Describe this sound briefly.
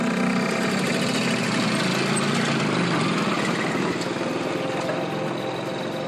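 Motorcycle with a sidecar riding past and away.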